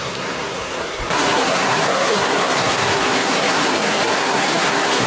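Shallow stream water rushing and splashing over rocks, a steady rush that cuts in suddenly a little under one and a half seconds in. Before it there is only a quieter background with a faint steady hum.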